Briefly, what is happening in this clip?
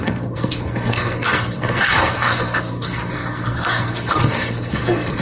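Cardboard box being handled and its flaps pulled open: scattered scrapes, rustles and light knocks.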